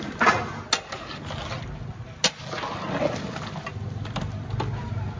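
A few sharp knocks or clanks, the loudest a little under two and a half seconds in, over a steady low background hum.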